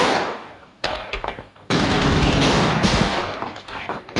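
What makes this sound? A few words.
machine gun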